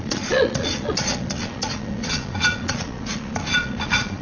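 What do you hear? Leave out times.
A spatula scraping and knocking against a frying pan as cooked beef is scraped out into an electric pressure cooker's inner pot: a run of irregular clinks and scrapes.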